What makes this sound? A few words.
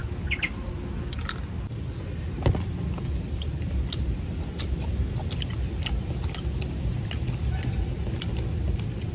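crow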